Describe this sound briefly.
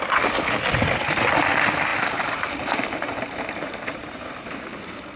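Mountain bike riding over a rocky trail strewn with dry leaves: tyres crunching over leaves and stones.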